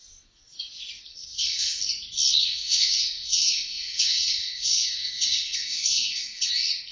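Edible-nest swiftlets roosting together, chattering in a dense chorus of high chirps that grows louder and busier about a second in.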